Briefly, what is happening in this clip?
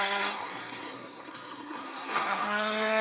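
Engine and propeller of a radio-controlled 3D aerobatic model plane in flight.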